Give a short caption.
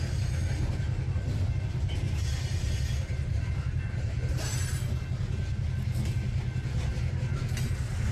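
Norfolk Southern coal hopper cars rolling past close by: a steady deep rumble of steel wheels on rail.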